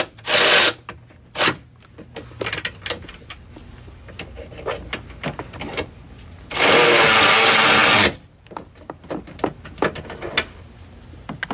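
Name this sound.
cordless ratchet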